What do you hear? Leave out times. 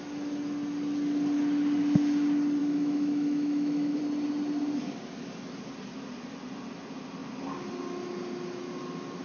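Automatic car wash machinery running behind glass: a steady motor hum.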